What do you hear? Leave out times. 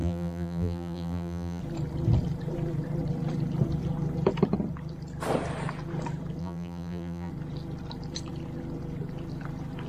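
Small aluminium boat's motor running steadily as the boat moves along the creek, with water splashing and trickling and a few knocks and rattles of gear on the hull.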